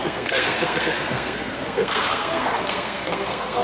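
Busy indoor badminton hall: many voices chattering in the background, sneakers squeaking briefly on the court floor, and one sharp smack about two seconds in, the sound of a racket striking a shuttlecock.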